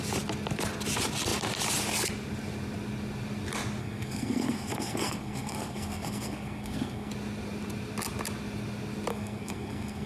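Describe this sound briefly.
Chemex paper filter being handled and seated in the neck of the glass carafe.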